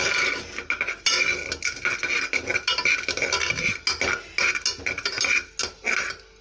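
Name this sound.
spatula stirring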